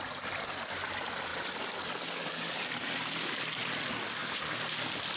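Shallow stream of water running and trickling over rocks, a steady rush.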